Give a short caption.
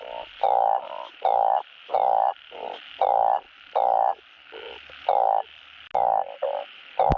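Blunt-headed burrowing frog (Glyphoglossus molossus) giving its mating call.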